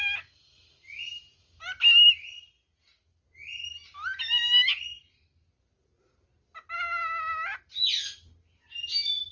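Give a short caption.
Cockatiel calling: a string of short whistled notes, several rising in pitch.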